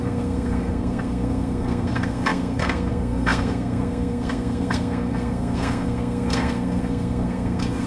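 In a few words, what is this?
tongs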